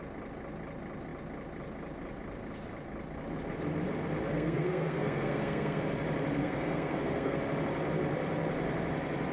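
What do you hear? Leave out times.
Volvo single-deck bus engine heard from inside the cabin at the rear.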